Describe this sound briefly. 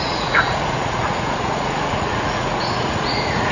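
Steady high insect drone over a constant hiss.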